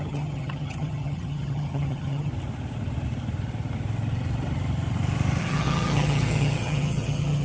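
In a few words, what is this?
motorcycle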